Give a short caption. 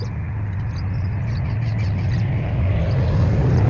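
A narrowboat's engine passing on the river.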